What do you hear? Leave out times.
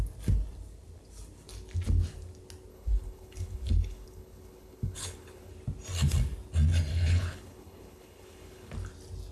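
A kitchen knife slices through braised pork on a plastic cutting board, making irregular thuds as the blade meets the board.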